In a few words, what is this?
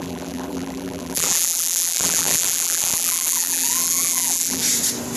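compressed air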